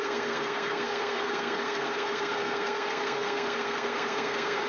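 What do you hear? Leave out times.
1942 Springfield 16-inch engine lathe running steadily under power feed, its gear train whirring with a steady hum, while it takes a turning cut on a 1-inch mild steel bar.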